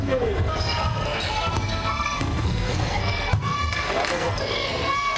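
Basketball game on a hardwood court: a ball bouncing and sneakers squeaking in short curved chirps as players cut and stop, with voices calling.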